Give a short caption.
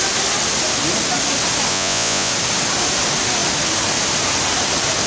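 Man-made waterfall pouring over rocks into a shallow pool: a steady, loud rush of falling water.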